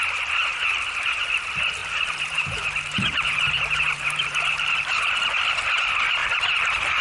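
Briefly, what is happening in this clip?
Colony of carmine bee-eaters calling: a dense, steady chorus of many overlapping short calls.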